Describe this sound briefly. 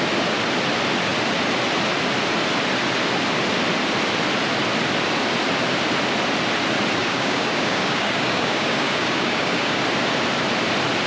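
Steady rush of river water pouring over a lock dam.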